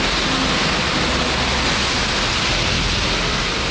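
Steady hiss of truck tyres through water on a wet road, mixed with rain, swelling a little as a tanker truck passes and then easing off.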